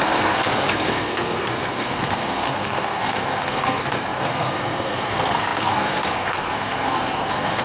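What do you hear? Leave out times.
00 gauge model train, a Hornby Battle of Britain class locomotive hauling six coaches, running on the layout track: a steady rattling whirr of wheels and motor, with sharp clicks as the wheels cross rail joints.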